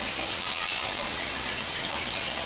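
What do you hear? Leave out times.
Aquarium filter running: a steady low hum with water trickling and bubbling at the surface.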